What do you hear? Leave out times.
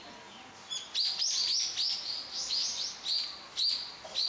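Small birds chirping.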